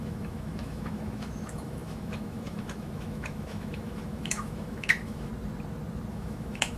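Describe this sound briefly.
About four faint, sharp clicks.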